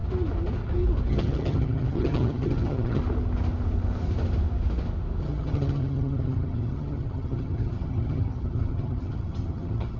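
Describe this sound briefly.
Alexander Dennis Enviro400 double-decker bus heard from inside while under way: a low engine and driveline rumble, with a whine whose pitch rises and falls as the bus speeds up and slows.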